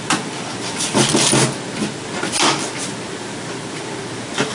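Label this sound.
small objects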